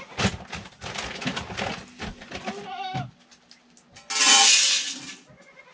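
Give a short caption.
Goats bleating.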